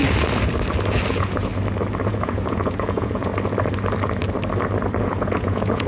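Pot of water at a rolling boil with chunks of food in it: steady bubbling with many small pops.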